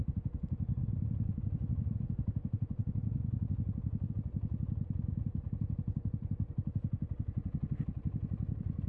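Motorcycle engine running steadily with a rapid, even beat.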